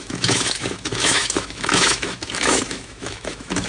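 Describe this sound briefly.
Slime being squeezed, pressed and kneaded by hand, giving dense, fast crackling and popping.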